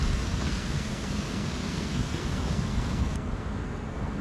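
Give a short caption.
Steady rush of wind and surf, with wind rumbling on the microphone.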